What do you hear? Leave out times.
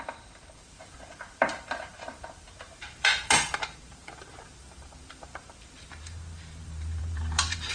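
Scattered sharp metal clinks and clicks of a spanner on nuts and a transformer's steel mounting hardware on an aluminium amplifier chassis.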